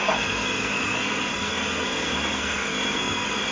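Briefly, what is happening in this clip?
Electric stand mixer running steadily, beating cake batter.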